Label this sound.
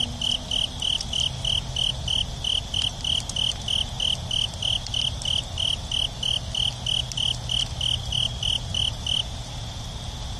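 cricket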